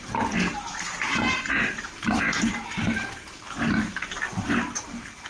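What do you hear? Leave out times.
A group of pigs grunting in short, irregular calls.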